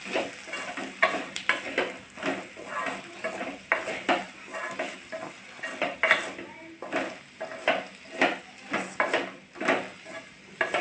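Wooden spatula stirring and scraping diced ivy gourd (tindora) in a metal kadai, the pieces sizzling as they fry in oil with chilli-garlic powder. The scraping strokes come about twice a second and die away near the end.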